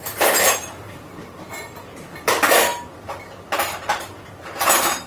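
Cutlery and dishes clinking and clattering in several short bouts, the loudest a little over two seconds in, as a spoon and bowls are handled.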